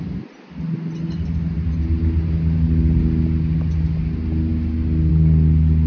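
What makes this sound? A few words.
engine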